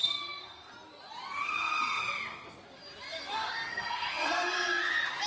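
A short, loud whistle blast about a third of half a second in, as the game starts with the tip-off, then a crowd of spectators, many of them children, shouting and cheering, swelling twice.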